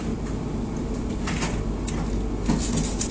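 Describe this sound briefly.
Steady low rumble of a moving vehicle heard from inside, with scattered knocks and rattles.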